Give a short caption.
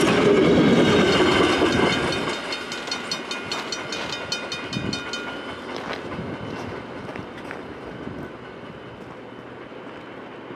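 Freight cars of a CN manifest train rolling past, steel wheels clicking and rumbling over the rail joints.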